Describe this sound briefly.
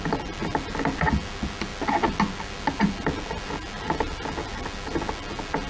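Screwdriver working small screws in the plastic back of a steering wheel: scattered light clicks and taps of tool against screw and housing.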